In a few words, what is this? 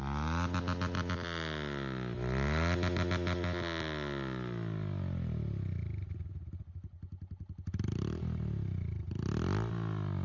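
motorcycle exhaust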